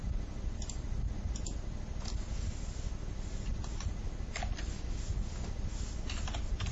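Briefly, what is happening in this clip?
Computer mouse clicks and keyboard keystrokes: a few scattered single clicks.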